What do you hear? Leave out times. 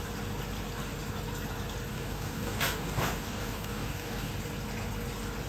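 Steady rushing of running water under a faint steady hum.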